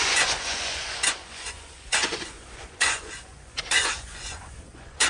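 Hand tools scraping and scooping through a heap of coarse sea salt, with a gritty scrape about once a second, six in all.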